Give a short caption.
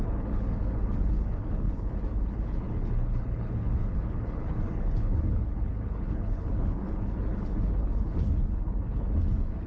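A car driving: steady engine hum and road rumble.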